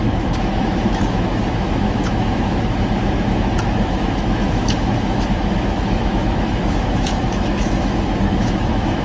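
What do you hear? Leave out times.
Steady low hum of a car idling, heard inside the cabin, with a few faint scattered clicks of a man chewing and handling chicken wings.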